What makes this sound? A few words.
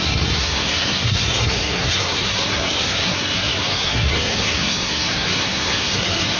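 outdoor ambience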